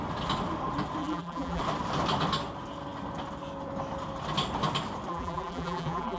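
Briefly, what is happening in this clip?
Inside a Scania NewOmnicity city bus on the move.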